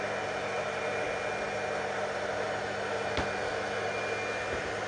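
Anycubic Kobra Max 3D printer running mid-print: a steady whir of its cooling fans with a low hum. A single sharp click about three and a half seconds in.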